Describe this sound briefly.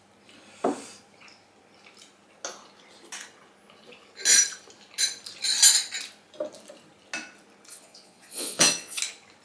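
Eating at a table: forks and ceramic spoons clinking against steel plates and ceramic bowls in scattered, irregular clicks.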